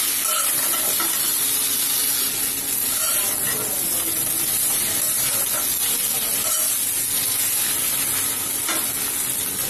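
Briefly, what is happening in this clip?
Maggi noodles with vegetables, egg and chicken sizzling as they stir-fry in a metal kadai.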